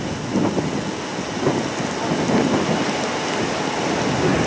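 Heavy rain from a tornadic supercell thunderstorm, a steady hiss with scattered drop ticks, with irregular low rumbling of thunder underneath.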